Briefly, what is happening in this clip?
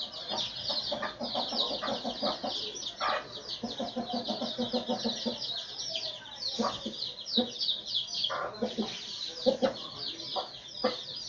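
A brood of chicks peeping constantly, high-pitched, as they feed.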